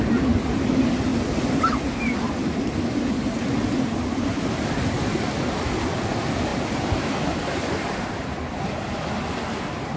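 Small sea waves washing onto the beach, with wind buffeting the microphone.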